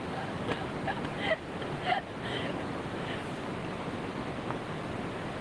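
Steady rushing of a mountain valley stream, with a few faint brief sounds in the first couple of seconds.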